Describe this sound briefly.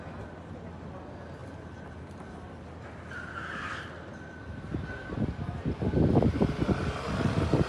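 City street noise with passing traffic and a steady high-pitched tone.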